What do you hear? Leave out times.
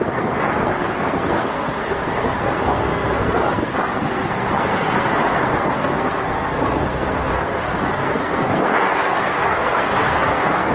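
Steady wind noise rushing over the microphone of a camera mounted on a moving Honda scooter, with the scooter's road noise underneath.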